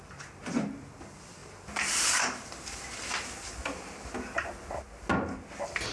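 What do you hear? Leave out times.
Wooden kitchen cupboard door opened and shut and ceramic mugs handled and set down on the counter: a string of knocks and clicks.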